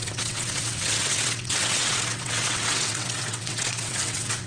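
Clear plastic packaging bag crinkling and rustling in irregular handfuls as it is pulled open and a toy is slid out of it, loudest about two seconds in and fading near the end.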